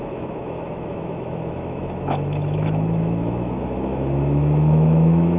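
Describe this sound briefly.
Car engine heard from inside the cabin, pulling away and accelerating.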